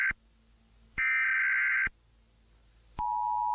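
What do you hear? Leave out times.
Emergency Alert System-style alert tones.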